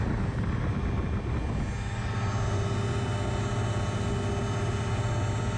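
Phantom X1 ultralight's engine and propeller running steadily in cruise flight, heard from the open cockpit with a rush of air over the microphone.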